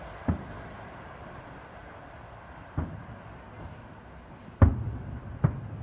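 Fireworks shells bursting in the sky: about six sharp booms at uneven intervals, the loudest a little past four and a half seconds in, over a steady background rumble that slowly fades.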